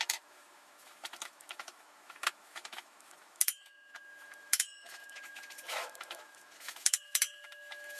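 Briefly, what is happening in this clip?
Sharp metallic taps and knocks in uneven clusters, some ringing briefly. They come from a steel smokebox being tapped round on the front of a kit-built Burrell SCC traction engine boiler to line up its rivet holes.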